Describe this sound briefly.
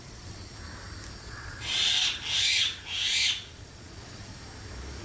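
Goats bleating: a quick run of three hoarse, high bleats.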